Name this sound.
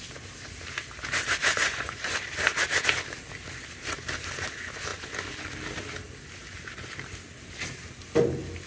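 ribbon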